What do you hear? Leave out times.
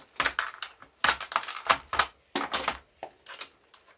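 Plastic keycaps being pried off a computer keyboard with a screwdriver: an irregular run of sharp clicks and snaps as caps pop free, with small clusters of plastic clatter as loose caps drop onto the table.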